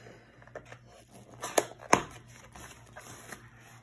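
Small cardboard box being opened by hand: light rustling and scraping of the flaps, with two sharp clicks close together about two seconds in.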